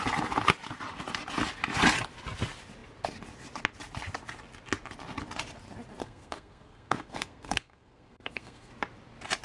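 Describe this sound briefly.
Foil ration pouches torn open and crinkled by hand.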